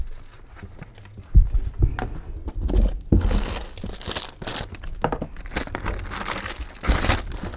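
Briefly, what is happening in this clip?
Packaging being rummaged through and handled: crinkling and rustling, broken by a few short knocks and thumps against a cardboard box.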